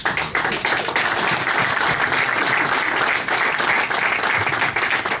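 Audience applauding: many hands clapping in a steady round that starts abruptly and tails off near the end.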